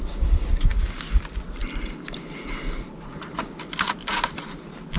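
Paracord ridge line and tarp being handled as the line is moved up a tree: soft scattered rustles and light clicks, a short burst of rustling near the end and one sharp click about five seconds in.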